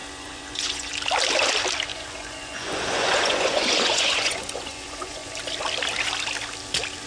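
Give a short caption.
Hippo wading out of shallow water: its legs slosh and splash in several separate bursts.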